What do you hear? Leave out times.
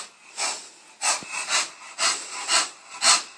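Bulldog breathing heavily through its short snout.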